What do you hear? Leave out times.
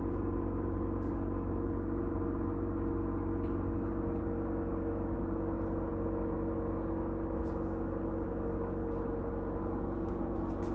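A steady hum with several held tones, even in level throughout.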